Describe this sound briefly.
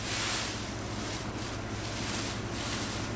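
Footsteps crunching through dry, chopped corn stalks and leaves in irregular rustles, over the steady low running of a combine harvester's engine.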